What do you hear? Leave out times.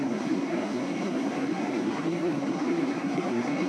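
Steady cabin noise of a Boeing 767-300 airliner in flight, heard from a window seat by the wing: the even drone of its turbofan engines and the rush of air over the fuselage.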